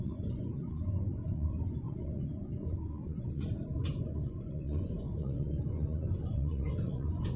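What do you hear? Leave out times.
Steady road and engine rumble inside the cabin of a moving vehicle.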